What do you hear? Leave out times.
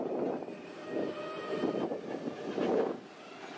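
Freight train being shoved by a switcher, rolling past: the cars' wheels clatter over the rail joints.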